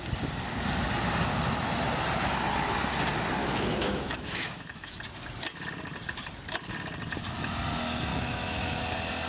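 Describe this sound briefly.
Motorised backpack blower's small engine running, its pitch wavering as the nozzle blows debris off the road edge.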